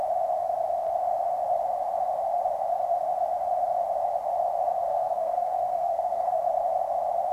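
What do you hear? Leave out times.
Steady, muffled rushing noise of creek water heard underwater through a waterproof camera housing, an even hiss held in a narrow middle band without a break.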